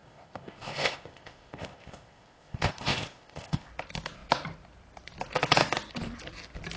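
Packing tape being peeled and ripped off a cardboard box, in several separate short tearing pulls with pauses between them.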